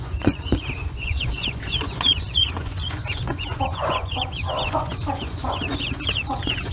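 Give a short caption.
Newly hatched ducklings peeping.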